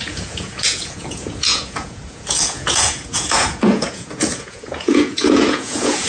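People chewing pizza with their mouths open: short, irregular wet clicks about one or two a second.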